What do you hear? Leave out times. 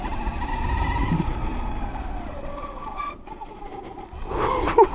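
Sur-Ron electric dirt bike ridden over a dirt track: a steady low rumble, with a faint electric motor whine that rises and falls.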